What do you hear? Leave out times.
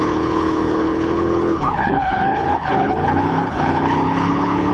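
Fox-body Ford Mustang's 5.0-litre 302 V8 revving hard through a drift run, heard from inside the car, with the tyres squealing in a long wavering tone.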